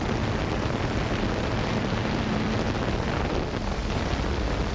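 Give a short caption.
A drone's electric motors and propellers whine steadily, heard through the camera mounted on it, with wind rushing over the microphone.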